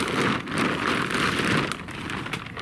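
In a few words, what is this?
kit handling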